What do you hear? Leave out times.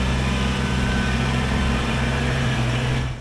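Kubota BX23S compact tractor's three-cylinder diesel engine running steadily while its backhoe digs.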